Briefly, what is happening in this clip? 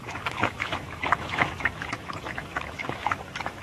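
Dogs eating from a shared tray.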